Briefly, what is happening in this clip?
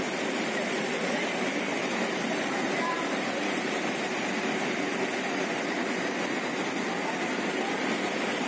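Tea-processing machinery running: a steady, even mechanical din that holds at the same level throughout.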